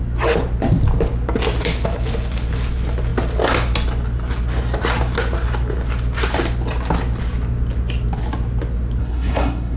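A cardboard blaster box of football trading cards being torn open and its packs pulled out and handled: scattered short tearing, crinkling and tapping sounds over a low steady hum.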